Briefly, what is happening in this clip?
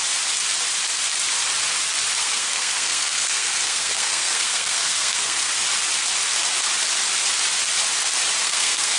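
Recorded rain ambience: a steady, even hiss of rain falling on a surface.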